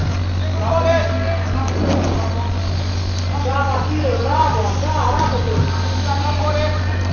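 Open-air football match sound: faint, distant voices of players calling out on the pitch, over a steady low hum.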